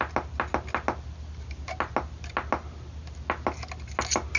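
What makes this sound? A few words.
model locomotive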